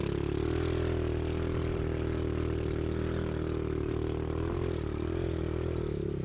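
Mini dirt bike engine running at low, steady revs while being ridden along a sandy trail, its pitch rising and dipping slightly about four and a half seconds in.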